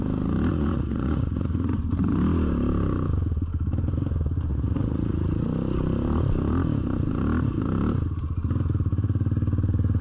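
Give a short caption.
A Yamaha sport ATV engine running at low speed on a rough trail.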